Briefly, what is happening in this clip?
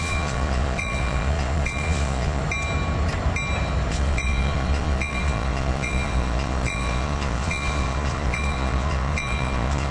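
EMD SD70ACE diesel-electric locomotive, a Union Pacific heritage unit, rolling slowly past with its 16-cylinder two-stroke diesel engine rumbling.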